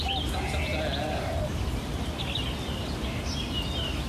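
Birds chirping and calling, with a wavering lower call about a second long near the start, over a steady low rumble.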